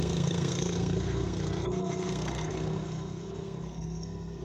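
A road vehicle's engine running steadily on the street, easing off about three seconds in, over general outdoor noise.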